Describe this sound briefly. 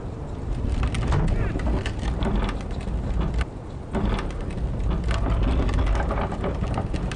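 Wheeled plastic garbage bin.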